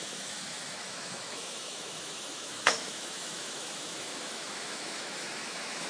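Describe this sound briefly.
Steady rush of river water flowing over a rocky bed.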